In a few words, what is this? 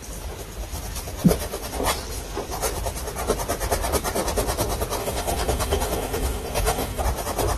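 scouring pad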